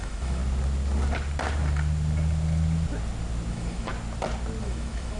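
Skateboard tail popping and landing on asphalt: two sharp clacks about one and a half seconds in, and another pair about four seconds in. A low steady hum sits under the first half.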